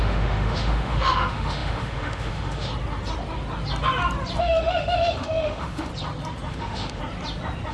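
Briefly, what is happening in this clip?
Chickens clucking in short scattered calls, with sharp clicks of mussel shells being pried open by hand.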